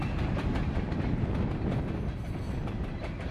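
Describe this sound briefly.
Canadian Pacific GE AC4400CW diesel locomotives rumbling past at speed.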